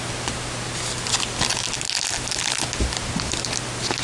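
Foil wrapper of a hockey card pack crinkling and tearing in gloved hands: clusters of sharp crackles starting just over a second in, and again near the end.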